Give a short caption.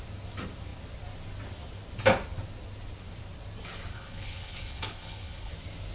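Spatula scraping and knocking against a metal kadhai while stirring thick bottle-gourd halwa.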